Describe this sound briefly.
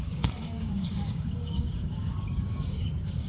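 Steady low rumble of wind and handling noise on the microphone.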